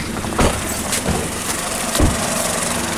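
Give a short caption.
People scrambling out of a car.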